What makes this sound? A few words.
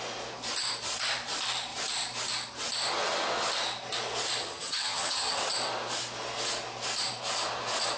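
rattle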